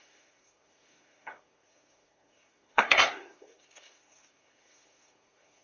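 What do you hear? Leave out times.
A teaspoon clinking against a mixing bowl.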